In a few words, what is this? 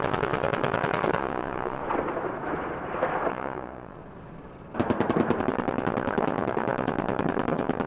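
gunfire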